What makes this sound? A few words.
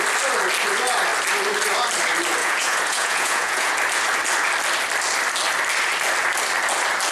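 applause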